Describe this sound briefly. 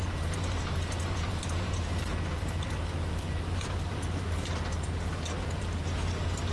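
A semi-trailer's landing gear being wound by hand with its crank handle, the gears clicking and rattling, over a steady low diesel engine hum.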